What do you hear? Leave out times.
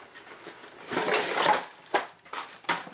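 Cardboard kit box being handled, its inner box slid out of the printed sleeve.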